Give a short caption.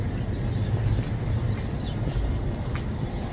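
Outdoor street ambience on a walk: a steady low rumble, with faint bird chirps and a few light clicks scattered through it.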